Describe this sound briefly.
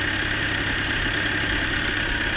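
Massey Ferguson 165 tractor's four-cylinder diesel engine running steadily while towing a Dalbo Cambridge roller.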